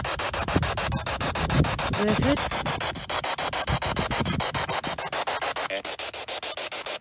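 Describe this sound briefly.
Spirit box sweeping through radio frequencies: a steady hiss of static chopped by rapid, even clicks, with a few brief snatches of sound.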